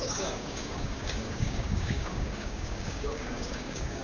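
Footsteps of a person walking on brick paving, a series of low thuds loudest in the middle, with indistinct voices of passers-by in the background.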